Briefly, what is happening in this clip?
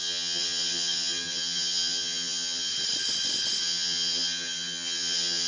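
Electric drill running steadily with a wire brush in its chuck, the spinning wire scrubbing rust off a steel hook wrench. A steady motor whine over a continuous scratchy hiss.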